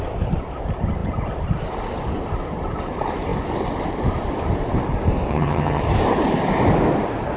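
Surf breaking and washing up the beach, with wind buffeting the microphone; the wash swells louder near the end.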